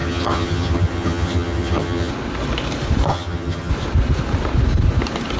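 Silicone spatula knocking against the rim of a mixing bowl while soft cake batter is folded, with a few sharp taps, the loudest about half a second in and again near the end, over faint scraping.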